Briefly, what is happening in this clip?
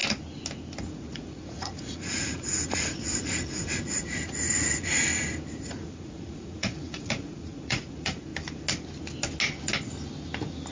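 Light clicks and taps of a plastic bubble-blower toy knocking against its dish and the wooden deck, scattered irregularly.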